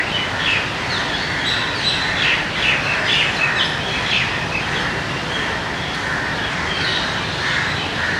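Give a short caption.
Birds chirping and calling in the trees, many short calls overlapping throughout over a steady background hiss.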